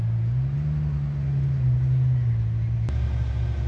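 Ferrari engine running at low revs, its pitch rising and falling gently as the car moves slowly off. About three seconds in the sound cuts to a Ferrari 488 Pista's twin-turbo V8 idling with a steady, deeper drone.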